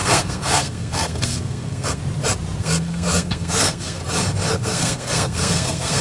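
A pencil sketching on sketchbook paper: faint, short scratching strokes in quick succession as the drawing is loosely refined.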